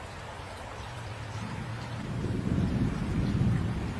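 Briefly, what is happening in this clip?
Steady rainfall with two low rolls of thunder.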